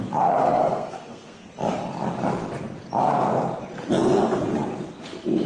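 Animals calling: a series of about five rough, noisy calls, each lasting about a second.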